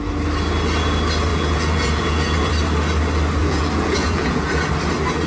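Tata Hitachi excavator's diesel engine running steadily with a low drone, over the rush of floodwater, starting about a third of half a second in.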